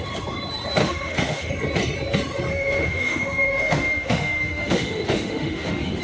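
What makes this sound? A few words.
train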